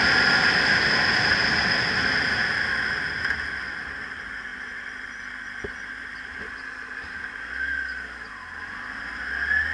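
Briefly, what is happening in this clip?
Loud, steady wind rushing over a helmet-mounted camera's microphone on a moving motorcycle.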